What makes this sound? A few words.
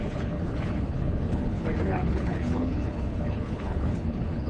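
bus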